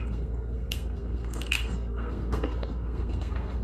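A person biting and chewing crisp green beans, with faint crunches and one louder crunch just under two seconds in.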